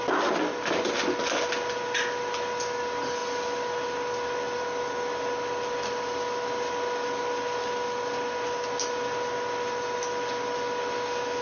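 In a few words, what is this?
hand tools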